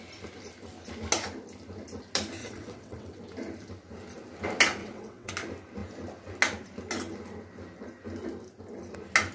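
A spoon stirring sliced mushrooms through thick masala gravy in a metal kadhai: soft scraping and squelching, with irregular knocks of the spoon against the pan, the loudest about four and a half seconds in.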